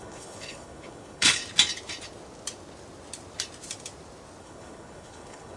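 A deer buck biting and crunching at a small pumpkin on the ground: a quick cluster of sharp cracks and clicks about a second in, then a few scattered single clicks.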